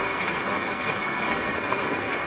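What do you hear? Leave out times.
Steady tyre and wind noise of a car cruising at highway speed, heard from inside the cabin.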